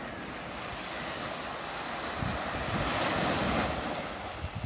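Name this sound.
ocean waves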